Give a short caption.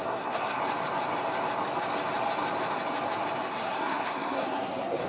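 Metal lathe running and cutting, its tool turning down a spinning truck-engine cylinder sleeve.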